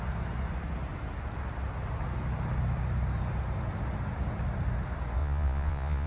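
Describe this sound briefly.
Diesel locomotives of a Norfolk Southern freight train, a steady low rumble that slowly grows louder as the train approaches.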